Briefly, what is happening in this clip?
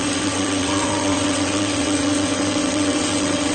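Hydraulic power unit of a vertical baler press running as the ram lifts the pressing platen.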